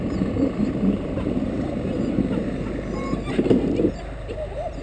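Dog sled moving over packed snow: the runners scraping and the sled rattling, easing off about four seconds in.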